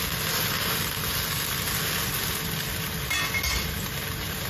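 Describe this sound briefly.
Rib-eye steak sizzling steadily as it browns in a Saladmaster stainless-steel electric skillet.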